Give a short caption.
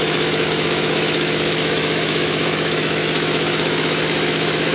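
A Zero Type 22 fighter's Pratt & Whitney radial engine and propeller running steadily on the ground at idle.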